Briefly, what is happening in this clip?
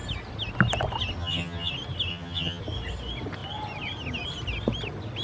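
A group of ducklings peeping continuously.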